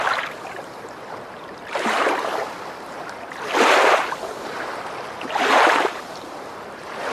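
Small waves breaking and washing up onto a sandy shore. The surf swells and falls back about every two seconds, and the swells near the middle are the loudest.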